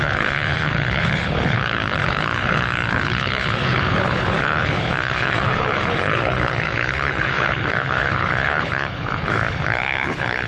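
Several motocross bikes' single-cylinder engines running and revving together, a loud overlapping racket whose pitches keep rising and falling as the riders accelerate and back off through the sand.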